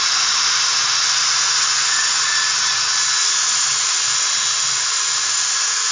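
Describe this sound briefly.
Angle grinder with a sandpaper disc sanding a car's brake disc, running steadily with a high-pitched whine and hiss of abrasive on metal. The worn, dirty disc face is being resurfaced so the brake grips fully.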